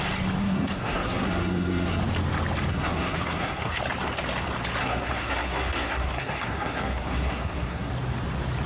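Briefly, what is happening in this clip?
Shallow mountain stream trickling over rocks.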